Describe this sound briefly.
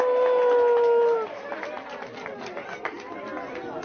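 Indistinct chatter of a crowd of children and adults in a large room, many voices overlapping.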